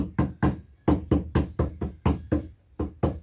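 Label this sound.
knocking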